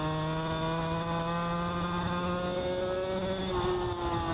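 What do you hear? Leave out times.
Two-stroke racing motorcycle engine running hard on track, heard from on board. Its pitch climbs through the gears and drops sharply for corners several times, with brief breaks at each shift.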